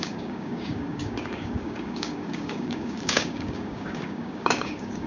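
A crisp papad cracking and crackling as it is broken up by hand: a run of small crackles with two louder snaps, about three and a half and four and a half seconds in.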